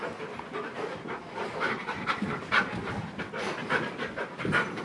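A dog panting faintly in short, quick breaths.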